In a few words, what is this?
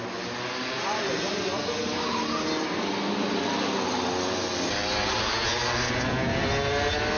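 kart engine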